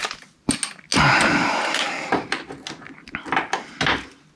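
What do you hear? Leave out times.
Hand tools and metal parts being rummaged through and handled: irregular clanks, knocks and thunks, some in quick clattering clusters with a short metallic ring, separated by quiet gaps.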